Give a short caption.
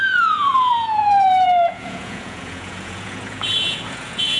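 A vehicle siren wailing.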